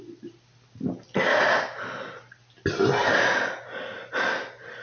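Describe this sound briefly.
A person gulping the last of a canned soda.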